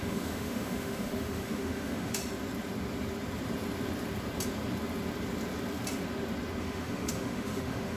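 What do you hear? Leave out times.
Spatula and glass lid clicking and scraping against a nonstick frying pan while a stir-fry is turned, over a steady low hum.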